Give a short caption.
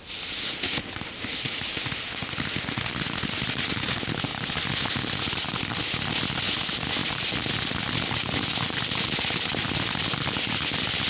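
M&M consumer firework fountain burning.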